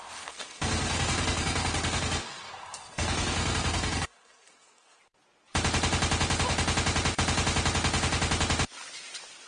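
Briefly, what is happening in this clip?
Four bursts of rapid automatic rifle fire, each a steady string of evenly spaced shots.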